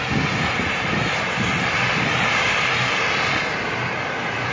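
Mitsubishi L200 pickup's engine running steadily under heavy load as the truck pushes through deep icy snow, its differential dragging through the snow.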